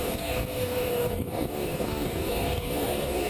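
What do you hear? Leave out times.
Off-road motorcycle engine running hard, its pitch rising and falling with the throttle. There are several sharp knocks, with brief dips in the engine sound.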